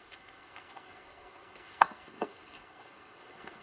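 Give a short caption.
Light clicks and taps of food being handled in a metal tray.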